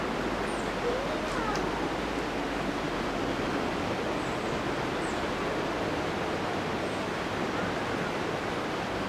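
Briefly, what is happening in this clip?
River water running over rocks, a steady rush.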